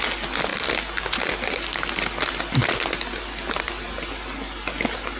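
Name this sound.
crisps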